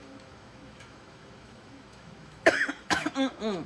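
A person coughing: quiet room tone, then a burst of about four coughs near the end.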